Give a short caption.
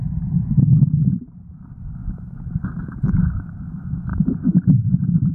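Water sloshing and gurgling right at a camera microphone held at the surface by a swimmer, with scattered sharp splashes and a couple of short quiet gaps.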